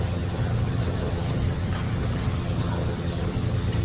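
Steady low electrical hum, deep with a fainter overtone above it, under a faint even hiss.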